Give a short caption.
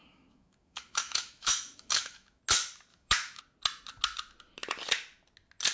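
A quick run of sharp plastic-and-metal clicks and snaps from a WE Glock 19 gas blowback airsoft pistol being handled and reassembled after its stock slide lock lever is refitted, with parts seating and the action being worked.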